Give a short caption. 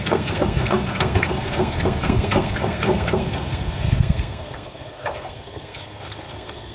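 Coleman 425 camp stove fuel tank being hand-pumped.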